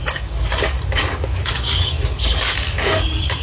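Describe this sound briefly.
Screwdriver clicking and scraping on the screws of a car ECM's aluminium casing as they are undone.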